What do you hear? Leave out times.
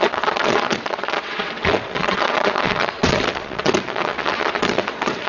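Professional aerial fireworks display: a rapid, irregular run of shell launches and bursts.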